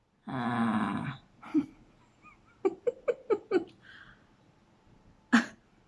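A woman's rough, growling vocal sound lasting about a second, a playful zombie growl. It is followed by a quick run of about five short laughs, and one more short vocal burst near the end.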